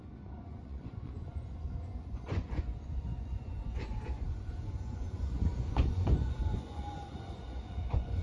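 Hiroshima Electric Railway Green Mover APEX low-floor tram approaching and passing close by: a steady low rumble with pairs of sharp clacks about two seconds apart as its wheels cross rail joints, and a faint whine falling in pitch near the end.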